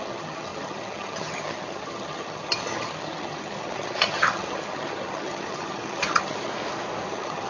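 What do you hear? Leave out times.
A spoon stirring a pot of simmering pork menudo stew over a steady sizzle, with a few sharp knocks of the spoon against the pot scattered through.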